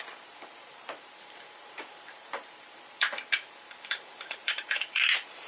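Light plastic clicks from a Beyblade and its launcher being handled: sparse at first, then quick and irregular from about three seconds in. A loud rip and clatter near the end as a Beyblade is launched into the plastic stadium.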